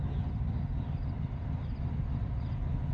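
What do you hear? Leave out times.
Diesel truck engine idling with a steady, even low rumble.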